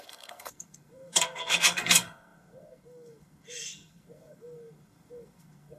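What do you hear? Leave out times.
A steering stabilizer and its mounting hardware being handled and fitted into the bracket by hand: scattered metal clinks, knocks and rubbing.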